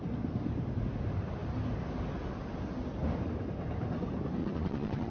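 A freight train of autorack cars rolling past at about 53 mph: a loud, steady rumble of steel wheels on rail, with faint repeated clicks.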